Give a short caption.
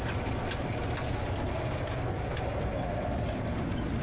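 Steady engine and road noise inside a moving car's cabin.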